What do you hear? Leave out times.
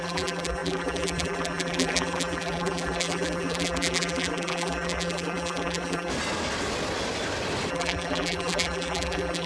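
Loaded freight train of tank cars, covered hoppers and boxcars rolling past at speed: a steady, loud rush of steel wheels on rail with clickety-clack over the joints.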